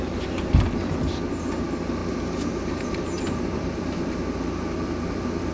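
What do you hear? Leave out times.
An electric air compressor running with a steady hum.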